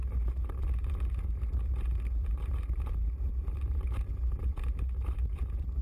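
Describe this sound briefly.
Loud, steady wind rumble on the camera microphone of a moving mountain bike, with frequent rattles and knocks from the bike and camera jolting over a rocky dirt trail.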